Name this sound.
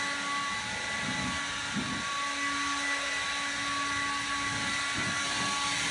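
electric motor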